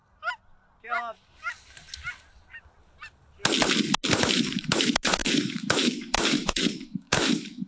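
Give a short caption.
Geese honking as a flock comes in over the decoys.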